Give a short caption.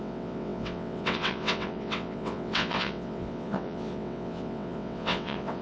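Irregular clicks and knocks, some in quick clusters of two or three, as a Shiba Inu puppy rolls about playing with a chew bone on a wooden floor: the bone and its claws tapping the boards. Under them runs a steady faint hum.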